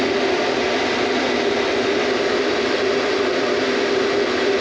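CaraFan Sahara dust-reduction fan running: a steady, pretty loud rush of air over a constant low hum as it blows filtered air into the caravan to keep it under positive pressure against dust.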